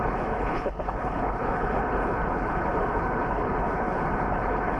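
Steady droning noise of a moving vehicle heard from inside, over a constant low hum, with a brief knock about a second in.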